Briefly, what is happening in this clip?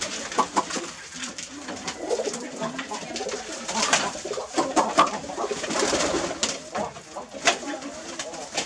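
Many domestic pigeons cooing together in a small wooden loft, with sharp flaps and flutters of wings as birds move about.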